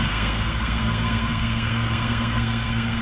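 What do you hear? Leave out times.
Piper Pacer's engine and propeller running steadily in flight.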